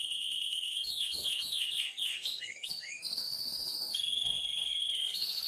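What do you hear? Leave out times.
Recorded songbird calls played loudly through a home-built bird-training amplifier and tweeter.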